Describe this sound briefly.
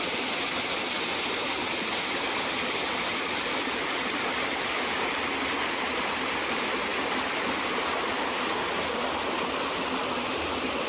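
Small waterfall spilling in thin strands over a rock ledge into a shallow rocky creek.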